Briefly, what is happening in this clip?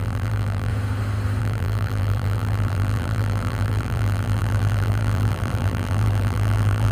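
Deutz-Fahr Agrotron X720 tractor's six-cylinder diesel running steadily under load while pulling a rotary tiller through the soil, a deep, even drone that grows gradually louder as the tractor approaches.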